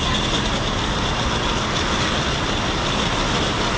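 Steady city background noise: a continuous low rumble of street traffic.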